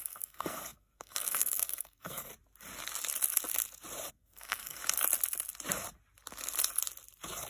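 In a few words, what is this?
slime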